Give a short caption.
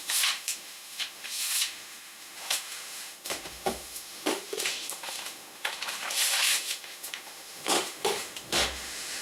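Paper rustling as book or notebook pages are leafed through and handled, in irregular short rustles.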